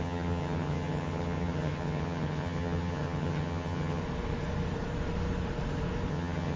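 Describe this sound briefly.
Light-rail train running along its track.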